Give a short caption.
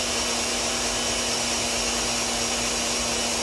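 Cordless drill running steadily at a constant speed, turning an oil pump priming tool that pumps oil through a new engine's oil system.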